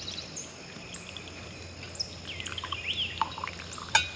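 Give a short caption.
Songbirds chirping and calling.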